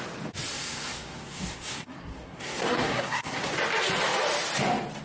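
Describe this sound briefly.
Cardboard box and styrofoam packing being handled while an air fryer oven is unpacked: cardboard flaps scraping, foam blocks knocking and squeaking, and plastic wrap rustling, with a few sharp knocks.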